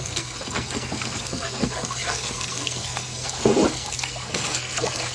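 Water trickling and lightly splashing, with many small scattered splashes and one short louder sound a little past halfway.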